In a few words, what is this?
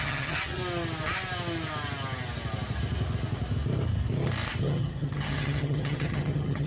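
motorcycle engine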